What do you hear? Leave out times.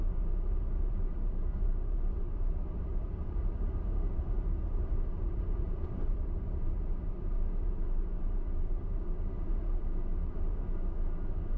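Double-decker bus heard from inside its upper deck while driving.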